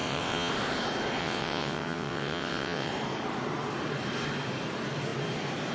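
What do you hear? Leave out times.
A business jet's rear-mounted jet engines run at low taxi power, a steady loud rush with high whistling whine.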